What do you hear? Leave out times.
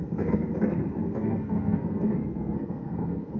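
Distant fireworks going off in quick succession: many sharp pops and bangs overlapping over a continuous low rumble, with a steady low hum underneath.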